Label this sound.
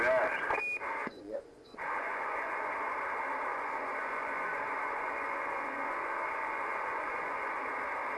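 CB radio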